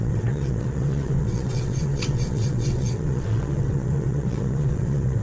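A steady low room hum, with faint soft scratching of a watercolour brush stroking across paper, a few quick strokes about one and a half to two and a half seconds in.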